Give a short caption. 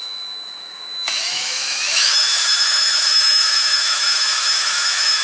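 Cordless drill driving the shaft of an electric motor rebuilt as a generator.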